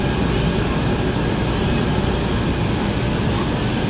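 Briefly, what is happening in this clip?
Steady rushing noise with a low rumble during a ride down an inflatable bouncy-house slide: the inflatable's air blower, with the phone microphone brushing over the vinyl.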